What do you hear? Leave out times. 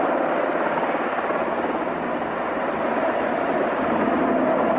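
UH-60 Black Hawk helicopter hovering low over water with its firefighting bucket slung below, rotor and turbine noise loud and steady.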